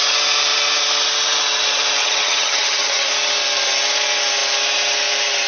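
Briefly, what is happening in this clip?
Homemade gas-engine band sawmill running and sawing through a wooden cant: a loud, steady engine-and-blade drone with a hissy cutting noise.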